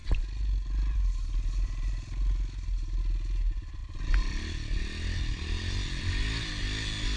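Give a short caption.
Honda CRF110F pit bike's small air-cooled four-stroke single-cylinder engine running and revving up and down while being ridden, with a few sharp knocks from the bike going over bumps.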